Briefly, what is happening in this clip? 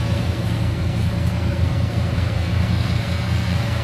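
Diesel engines of Yanmar rice combine harvesters running steadily.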